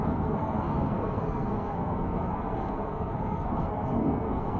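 Steady rush of wind and rolling noise on the microphone of an e-bike moving along a paved path, with road traffic mixed in.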